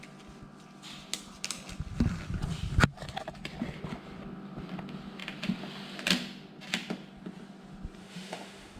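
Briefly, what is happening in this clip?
Irregular clicks and crinkles of vinyl tint film being stretched, pressed and tucked by hand around a car taillight lens, with a few dull thumps.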